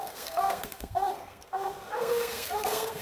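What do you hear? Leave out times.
Coonhounds barking at a tree, short barks repeating over and over from more than one dog: the hounds have a raccoon treed.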